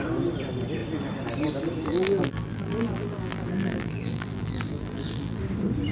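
Indistinct voices talking in the background with birds chirping now and then, and a few sharp clicks.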